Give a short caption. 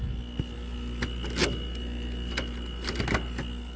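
A 2021 Frigidaire window heat pump running with its outdoor coil iced over during a defrost cycle: a steady compressor hum with a faint high whine.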